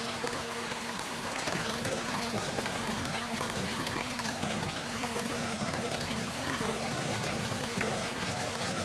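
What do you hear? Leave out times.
Steady rain.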